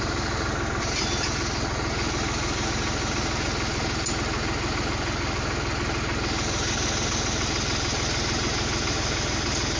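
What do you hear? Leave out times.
New Holland tractor's diesel engine idling steadily, with a few sharp metal clinks as the drawbar is unpinned and lifted off the hitch links.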